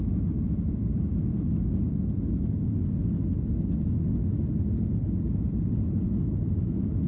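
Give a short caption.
Boeing 737 on its takeoff roll, heard from inside the cabin over the wing: a loud, steady low rumble of the jet engines at takeoff thrust and the wheels on the runway.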